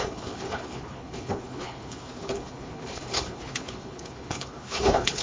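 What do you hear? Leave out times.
Steel coil spring being fitted by hand into its seat above a rear axle: scattered metallic clinks and knocks of the spring against the axle and underbody.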